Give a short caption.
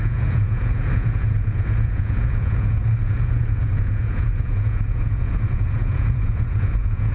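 Yamaha motorcycle engine running steadily under way, with wind rushing over the microphone.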